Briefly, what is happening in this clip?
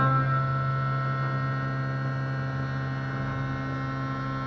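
Doosan CNC machining centre milling a 6082 aluminium plate: the spindle and end mill give a steady whine of several held tones over a low hum.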